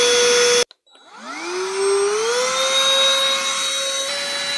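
BLACK+DECKER Dustbuster cordless handheld vacuum running steadily, then cutting out abruptly about half a second in. After half a second of silence its motor spins up, the whine rising in pitch, and settles into a steady run.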